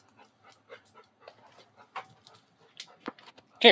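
A dog panting in quick, faint breaths, about four a second, as it comes in from a retrieve. A man calls 'here' near the end.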